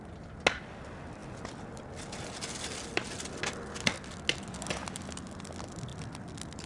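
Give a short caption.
Wood fire catching in feather sticks and wood shavings.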